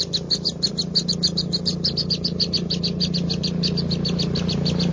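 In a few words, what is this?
nestling bird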